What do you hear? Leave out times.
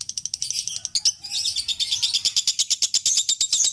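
Lovebird ngekek: a long, rapid chattering trill of sharp, high notes.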